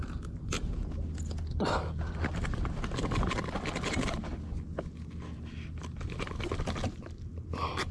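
Fishing pliers working a deep-set frog lure hook out of a bass's jaw: a run of crunching clicks and scrapes, busiest from about one and a half to four seconds in.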